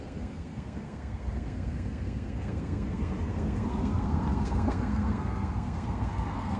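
Wind buffeting the microphone as a low rumble, with a car going by on the street, its tyre and engine noise building from about two and a half seconds in and staying loud toward the end.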